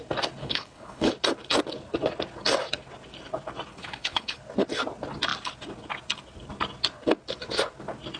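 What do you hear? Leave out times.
Close-miked slurping and chewing of wide potato noodles in spicy soup: many wet mouth smacks and clicks.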